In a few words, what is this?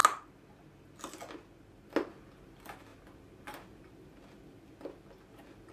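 carrot chewing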